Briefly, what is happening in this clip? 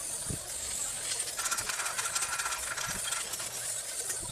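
Stick welding on steel tubing: the arc's steady crackling hiss with scattered sharp ticks.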